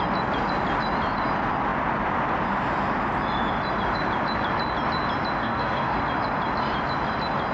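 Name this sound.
traffic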